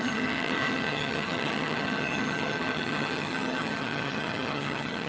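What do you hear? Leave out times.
Double-stack intermodal container freight train rolling past at close range, its steel wheels running steadily on the rails with high wheel squeal throughout.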